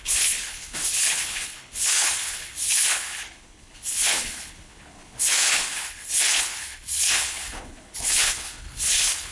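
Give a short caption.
Grass broom sweeping dry leaves and grit across a bare dirt yard.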